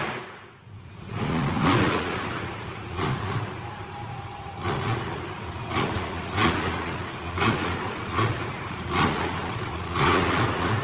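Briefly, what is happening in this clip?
Monster truck engines revving hard in repeated short throttle bursts, over and over, during freestyle wheelies and jumps.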